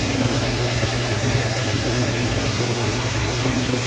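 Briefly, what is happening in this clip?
Steady low electrical hum with a constant hiss, the background drone of aquarium pumps and filtration running.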